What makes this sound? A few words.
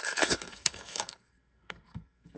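card pack wrapper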